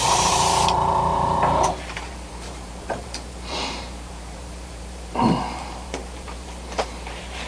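Airbrush spraying copper paint in a steady hiss that stops about a second in, with a sharp click and then a short hum of about two seconds. After that come only faint handling clicks and rustles.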